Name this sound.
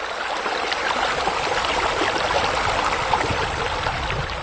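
water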